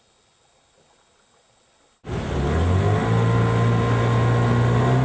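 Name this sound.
boat motor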